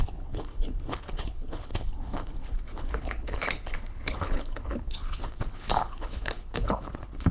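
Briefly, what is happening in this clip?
Close-up mouth sounds of biting and chewing a crusty round filled bread: repeated crunching and crackling of the crust with wet chewing between bites.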